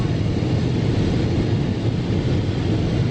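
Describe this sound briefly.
Steady cabin noise inside a Boeing 777-300ER airliner in flight on descent: the even, deep rush of airflow and its GE90 turbofan engines.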